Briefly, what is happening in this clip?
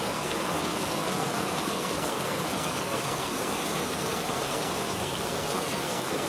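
Steady rainfall, an even hiss of many drops with no thunder or single loud events.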